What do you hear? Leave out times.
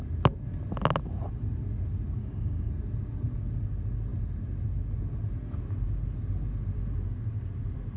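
A steady low rumble.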